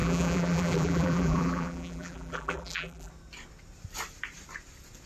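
A vehicle passing by: its engine swells to a peak about half a second in and fades away within a couple of seconds. A few sharp clicks follow.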